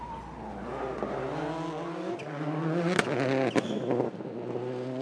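Subaru WRX STI rally car's turbocharged flat-four engine revving as the car accelerates, its pitch climbing and growing louder, with two sharp cracks about two and a half seconds in.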